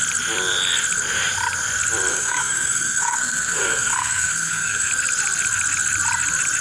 Trom Residence, Ghana - Swamp Chorus, Trom, Ghana.
Binaural Swamp Chorus recorded in a suburb of Koforidua, Ghana in September, 2021.
In the Soundscape:
Human voices in the background.
Unidentified species of toads and frogs in distinctive immersive fields.
The space has reverberant qualities.
Field Recording Gear: Soundman OKM Binaural set with XLR Adapter, ZOOM F4 Field Recorder.
8 September, 20:43